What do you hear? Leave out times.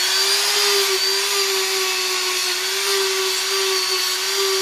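Handheld rotary buffer spinning an abrasive bit against the rubber inner liner of a car tyre: a steady high whine whose pitch sags and recovers slightly as the bit is pressed in. It is buffing the liner around the cut to roughen it for a vulcanized patch.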